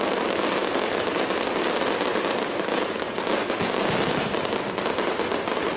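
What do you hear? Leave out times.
Fireworks display: a dense, unbroken barrage of many shells and crackling stars going off in rapid succession.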